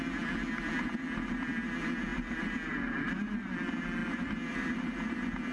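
Steady rumble of a small, low-slung vehicle travelling at speed along a tarmac road, picked up by a camera mounted on its body.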